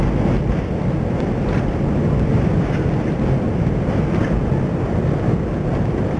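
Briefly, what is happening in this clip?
New York City subway train running along the track: a steady, loud rumble of wheels on rails, with a few faint clicks.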